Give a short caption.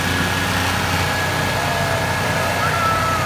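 Diesel engines of a John Deere 5050D and a Mahindra Arjun 605 tractor running hard under heavy load as the two pull against each other, chained back to back; a steady low drone.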